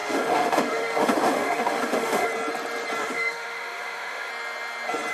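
Rail excavator's engine and hydraulics running, heard from inside the cab: a steady whine mixed with clatter, dropping to a lower, quieter hum about three and a half seconds in and picking up again near the end.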